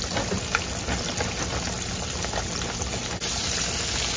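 Flour-dredged cubed steak frying in hot oil in a cast-iron skillet: a steady sizzle dotted with small crackles. About three and a half seconds in, the sizzle turns louder as another floured piece is laid into the oil.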